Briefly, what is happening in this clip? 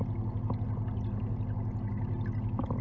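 Underwater pond sound picked up with the microphone under the water: a steady low hum with water noise and scattered faint clicks.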